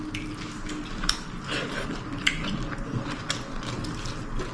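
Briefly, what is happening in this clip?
Close-up eating sounds: irregular wet clicks and smacks of chewing and of food being handled at the plate.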